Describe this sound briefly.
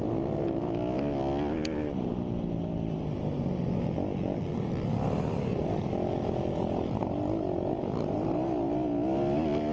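YCF SP3 150 cc pit bike engine at race pace, revving up and falling back again and again as the rider accelerates, shifts and backs off.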